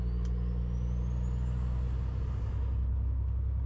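Kenworth W900L semi truck's Cummins ISX diesel engine running steadily at highway cruise, heard as a constant low drone inside the cab. A faint high whistle rises in pitch over the first few seconds.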